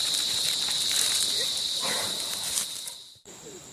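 Forest insect chorus, crickets or cicadas, making a steady high-pitched drone. It cuts off abruptly about three and a half seconds in and gives way to a quieter, higher-pitched insect drone.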